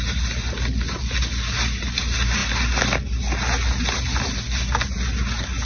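Paper towel rustling and crinkling as hands unwrap a bare-root seedling from it, with a few sharper crackles along the way, over a steady low hum.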